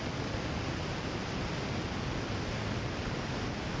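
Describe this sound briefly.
Loud steady rush of airflow over a wing-mounted camera in flight.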